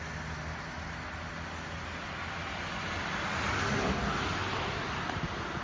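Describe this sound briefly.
Road traffic: a steady wash of cars going by.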